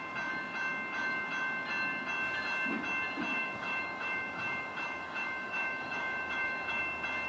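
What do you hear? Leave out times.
Railway level crossing: warning bells ring steadily while a train rumbles past.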